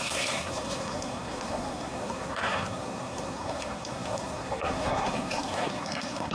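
Thick coconut milk poured from a cup into a pan of duck curry, then a wooden spatula stirring it through the thick sauce, all faint. A sharp knock about two and a half seconds in.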